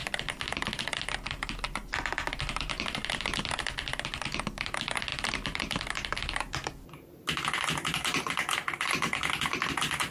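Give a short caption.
Fast continuous typing on a tape-modded Ajazz AK820 Pro mechanical keyboard with stock Ajazz Flying Fish linear switches and PBT Cherry-profile keycaps.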